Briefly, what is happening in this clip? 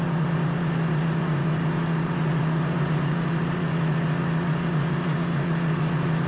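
Circular sawmill running steadily with a constant machine tone.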